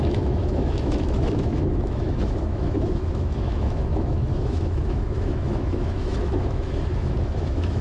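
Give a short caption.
Steady, loud wind rumble on the camera microphone of a bicycle being raced. Scattered clicks and knocks run through it.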